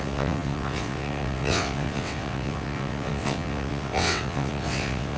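Steady low rumble of a busy commercial kitchen, with a few sharp clinks of metal utensils or bowls scattered through.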